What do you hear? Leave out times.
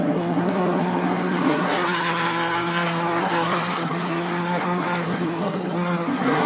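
Škoda Octavia Cup race cars' engines running hard as a small group of cars goes past, the engine notes holding and shifting in pitch.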